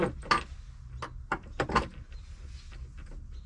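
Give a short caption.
Small metal hardware, bolts and washers, clinking and clicking as it is handled and set on the steel platform.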